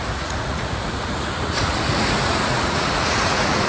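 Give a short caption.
Surf washing onto a sandy beach, mixed with wind rushing over the microphone.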